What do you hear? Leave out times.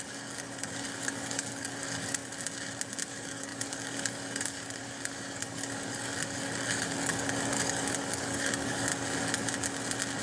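Stick welding arc from a 7018 electrode at 110 amps running a stringer cover pass on steel pipe: a steady crackle and sizzle of fine pops, with a steady low hum underneath.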